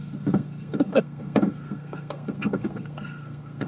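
Scattered light clicks and knocks of a jack-stand hat being handled and fitted into a car's jacking point, over a steady low hum.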